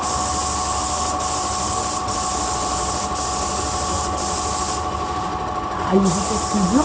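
Hose-fed spray gun on an extension pole hissing as it sprays coating onto a wall, with short breaks where the trigger is let go. The spray stops about halfway through and starts again near the end, over a steady machine hum.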